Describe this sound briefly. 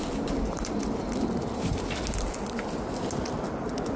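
Wild cockatoos feeding close by: scattered small clicks and crunches of beaks on seed.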